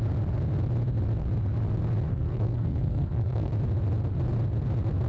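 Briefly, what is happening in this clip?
Steady, loud low rumble with a hiss above it that never changes, typical of wind and outdoor noise picked up by an exposed nest-camera microphone.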